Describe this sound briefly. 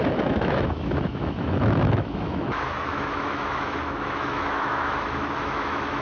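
Powerboat engines running at high speed, a steady drone heard under wind buffeting the microphone and water rushing past, the rush swelling and dropping several times.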